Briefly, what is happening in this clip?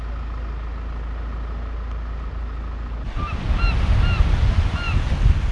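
Steady low rumble of wind on the microphone.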